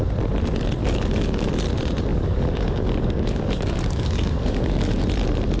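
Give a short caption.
Wind rumbling steadily on the microphone of a camera on a bicycle riding a dirt road, with irregular clicks and rattles from the tyres and bike over the rough surface.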